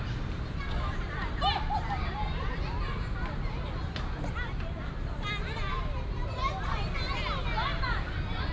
Jieshou Park, Banqiao Dist., New Taipei City - walking in the Park
Walking through the park, sound of the birds, traffic sound, Child
30 April 2017, 17:57